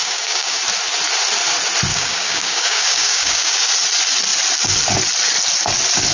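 Onion, ginger and garlic paste sizzling steadily in hot oil in a metal pot. In the second half a wooden spatula stirs and scrapes through it in irregular strokes.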